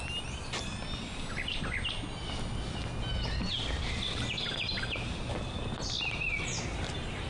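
Outdoor ambience: a steady low background hum with songbirds chirping in short calls throughout.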